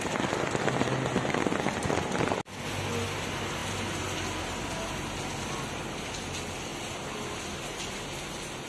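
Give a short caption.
Heavy rain pouring down and pattering on wet concrete steps and surfaces, a dense steady hiss of many drops.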